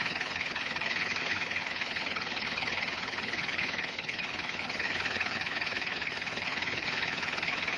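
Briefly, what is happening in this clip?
Isuzu Panther 2.3-litre diesel engine idling with a steady, even clatter.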